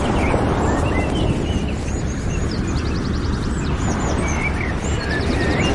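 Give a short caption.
Small birds chirping.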